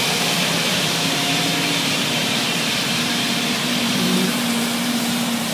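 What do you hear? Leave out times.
Truck-mounted Disab dry vacuum sweeper running while sweeping: a steady diesel hum under a broad rushing hiss from the suction fan and brushes.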